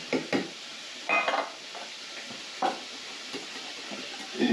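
A wire whisk stirs cream of mushroom soup and beef broth in a glass bowl, making irregular clinks and scrapes against the glass. The loudest clink, about a second in, rings briefly.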